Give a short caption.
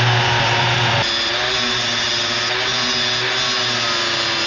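Angle grinder running under load against spring steel clamped in a vise, a steady motor whine over the hiss of the disc on metal.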